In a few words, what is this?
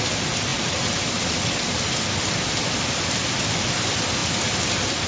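rain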